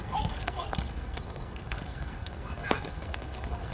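Sounds of a hockey game on a plastic tile rink: scattered sharp clacks of sticks and ball on the hard floor, with players' short distant shouts, over a low wind rumble on the microphone.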